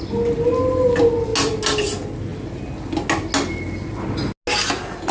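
A spatula stirring thick vegetable curry in a stainless steel pan, knocking and scraping against the pan's side several times.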